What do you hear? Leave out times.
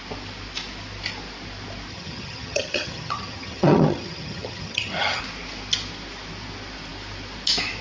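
Close-miked eating sounds as fish is picked by hand out of egusi soup and eaten.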